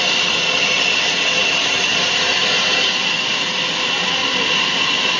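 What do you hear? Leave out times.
Large band saw running and ripping a thick timber plank lengthwise, a steady hiss of cutting with a constant high whine from the blade.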